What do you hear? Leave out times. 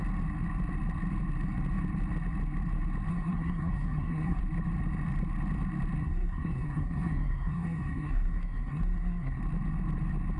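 Steady, loud wind buffeting and road rumble on a bicycle-mounted camera's microphone while riding.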